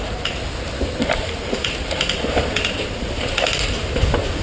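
Light, scattered clicks and crunches of someone moving over a concrete floor strewn with rubble, some coming in quick little clusters.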